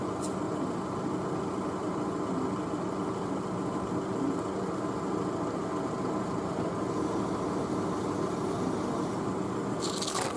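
Powered hoist running steadily with a hum as it lifts the Ford Model A engine out of the car, with a few sharp clanks near the end.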